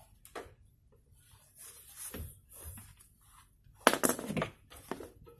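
Metal clinks, knocks and scraping from hands working the top hanging rail of a sliding wardrobe door, with the loudest cluster of knocks about three and a half seconds in.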